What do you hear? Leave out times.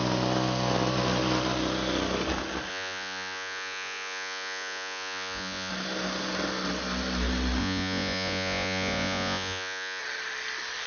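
Festool PSC 420 Carvex 18V brushless cordless jigsaw cutting curves through plywood: the motor running steadily under a rasping blade.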